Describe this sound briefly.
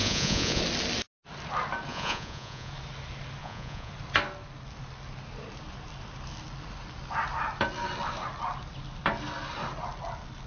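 Food sizzling on a flat-top griddle, with scattered clicks and scrapes of stirring.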